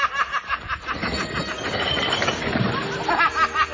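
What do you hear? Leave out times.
A person laughing hard in rapid bursts.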